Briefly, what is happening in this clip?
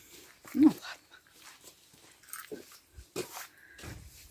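A dog whimpering in a few short whines.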